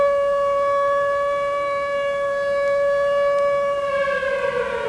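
Civil defense air-raid siren holding one steady wailing tone, then starting to wind down in pitch about four seconds in.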